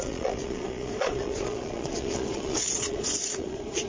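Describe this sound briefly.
Irregular metallic clinks, taps and scrapes from steel pipe and stair parts being handled and fitted, many short sharp knocks at uneven intervals over a faint steady hum.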